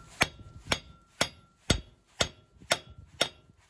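Hammer striking a steel nut threaded onto the end of a front drive shaft, in nine even blows at about two a second, each with a short metallic ring. The blows are pushing the CV joint shaft out through the wheel hub.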